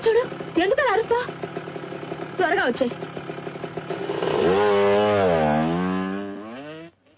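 A motor scooter's small engine idling, then revving up from about four seconds in as it pulls away, its pitch dipping and then rising. The engine sound cuts off suddenly near the end.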